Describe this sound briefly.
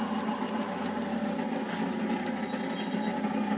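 Vertical milling machine's spindle motor running steadily with the auto feed stopped.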